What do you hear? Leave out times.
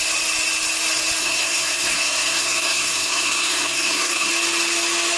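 LEJIEYIN high-speed electric grain mill running flat out, grinding whole wheat berries into coarse flour. It makes a steady motor tone over a dense rushing noise.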